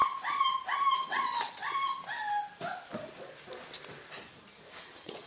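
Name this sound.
puppy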